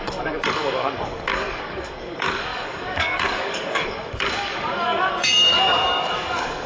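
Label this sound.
boxing bell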